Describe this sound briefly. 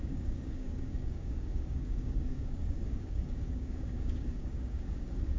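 A car driving, with a steady low rumble of engine and road noise and a faint hum that comes and goes.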